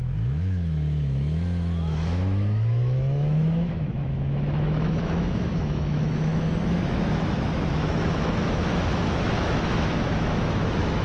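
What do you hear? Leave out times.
Sport motorcycle engine idling steadily.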